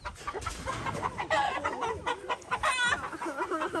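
Chickens clucking over and over, with a sharper, higher call about three seconds in.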